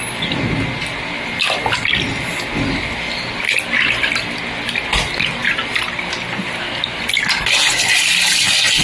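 Hands working chicken gizzards in a basin of salted water, with small splashes and wet clicks. About seven seconds in, a tap starts running steadily onto the gizzards in a plastic colander as they are rinsed.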